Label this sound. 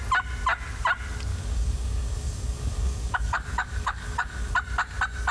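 turkey call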